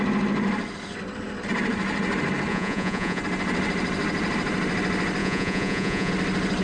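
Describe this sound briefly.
Wood lathe running with a steady hum while a turning tool cuts into the spinning wooden blank at the parting groove, a rough scraping hiss of wood being cut.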